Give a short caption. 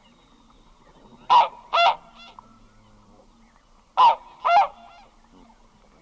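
A single red-breasted goose calling at close range.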